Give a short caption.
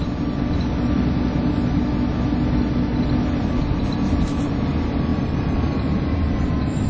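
Alexander Dennis Enviro 300 single-deck bus heard from inside while it drives, its diesel engine and drivetrain running with a whining, vacuum-cleaner-like note, known as hoovering, over a steady rumble, with scattered rattles from the body.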